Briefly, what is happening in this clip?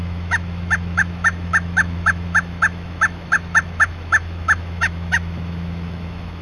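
Pileated woodpecker calling.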